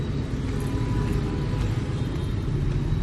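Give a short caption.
Steady city traffic noise: a low, even rumble of motorbikes and cars passing on the road.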